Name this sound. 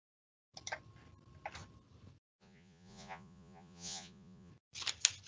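computer handling noise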